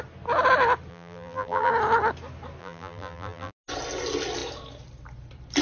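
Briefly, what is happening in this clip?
A chicken clucking close to the microphone.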